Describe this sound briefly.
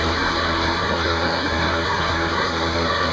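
Steady low electrical hum with a faint hiss, unchanging throughout; no clicks of the knitting needles stand out.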